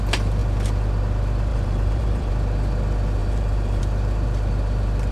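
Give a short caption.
A tool truck's engine idling in a steady low drone, heard from inside the truck's box.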